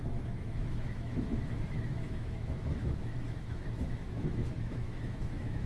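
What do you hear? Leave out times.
Diesel railcar running along the line, heard from on board: a steady low rumble of engine and wheels on the rails.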